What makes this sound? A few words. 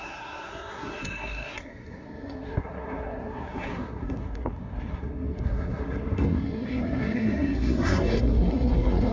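router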